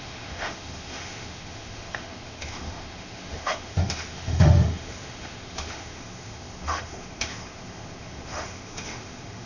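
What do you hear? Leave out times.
Duck meat and onions sizzling in oil in a metal wok, stirred with a metal spatula that scrapes and clicks against the pan at irregular moments.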